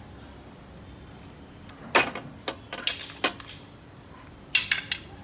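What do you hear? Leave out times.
Snail shells and tableware clicking and clattering against ceramic plates and a metal tray, in three short runs of sharp clicks.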